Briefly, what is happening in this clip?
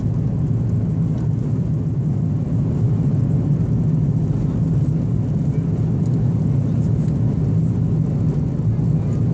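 Steady cabin noise of an Airbus A330-223 climbing after takeoff: its two Pratt & Whitney PW4000-series engines and the rushing airflow, heard from a window seat over the wing as a deep, even rumble.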